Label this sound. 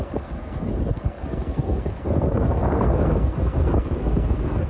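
wind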